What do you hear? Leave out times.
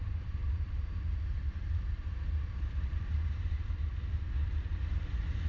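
Ducati Multistrada's V-twin engine running as the motorcycle rides along, under a heavy low wind rumble on the camera microphone.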